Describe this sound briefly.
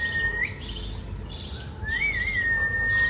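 Lutino cockatiel whistling about eight calls, each a short warbling rise that levels off into a held whistle.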